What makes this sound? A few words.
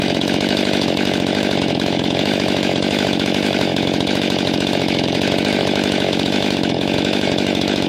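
chainsaw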